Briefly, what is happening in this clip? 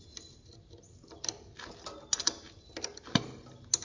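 Ratcheting box-end wrench clicking as it works a nut loose on an engine pulley bolt.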